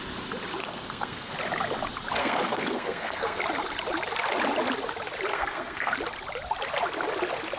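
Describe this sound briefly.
Shallow creek water trickling and gurgling over rock.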